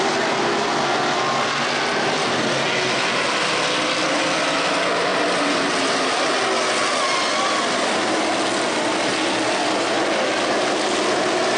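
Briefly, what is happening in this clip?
A pack of modified race cars running around a paved oval, their engines blending into one loud, steady, continuous noise.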